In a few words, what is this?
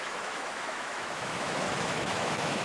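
river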